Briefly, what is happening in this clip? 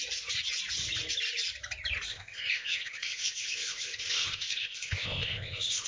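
A flock of budgerigars chattering and chirping all at once, a dense, continuous warble of many birds, with occasional low thumps beneath and a few brief dips in the chatter.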